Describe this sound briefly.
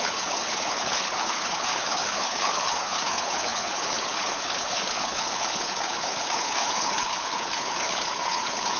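Steady rain falling, an even hiss of drops that holds without a break.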